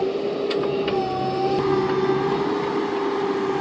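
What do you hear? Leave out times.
JCB 3DX backhoe loader's diesel engine running steadily at working speed with a constant whine, its pitch dipping briefly a few times. Scattered clanks and scrapes come from the backhoe bucket digging into the soil bank.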